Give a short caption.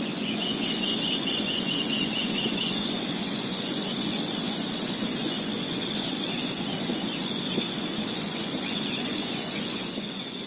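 Steady high-pitched shrilling of insects, with a few short rising chirps over it.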